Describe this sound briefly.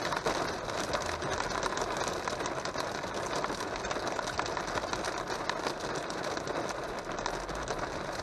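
Heavy rain and hail pelting a car's roof and windscreen, heard from inside the moving car: a loud, dense, steady clatter.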